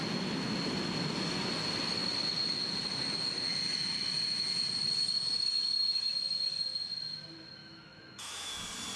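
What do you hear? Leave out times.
Steam-hauled passenger train with a 141 R locomotive rolling through a station.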